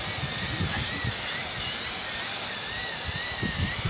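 WLtoys Q212 quadcopter's motors and propellers whining as it comes down to land, the high pitch wavering up and down as the throttle is eased.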